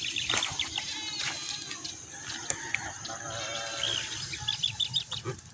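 Outdoor farm ambience: small birds chirping over and over, with a drawn-out call from a distant animal about half a second in and again past the middle.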